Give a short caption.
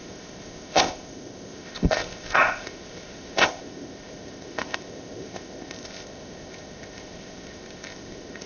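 Parchment paper crinkling and rustling in short irregular bursts, with soft scrapes and taps from a spatula spreading cream and cookies being set down in a glass baking dish.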